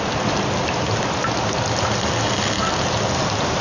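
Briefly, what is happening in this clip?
Steady rush of a stream flowing over rock.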